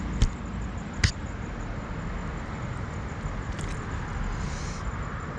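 Handling noise as a hook is worked out of a small bass's mouth: two sharp knocks about half a second and just over half a second in, then a few faint clicks, over a steady low background rumble.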